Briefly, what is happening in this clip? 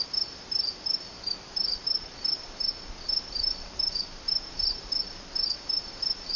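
Crickets chirping faintly.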